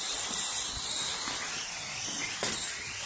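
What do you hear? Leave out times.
Several 1:10 electric RC rally cars running, their motors whining up and down in pitch as they accelerate and slow, over a steady hiss, with a few sharp knocks.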